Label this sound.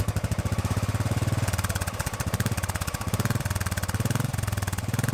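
motorcycle engine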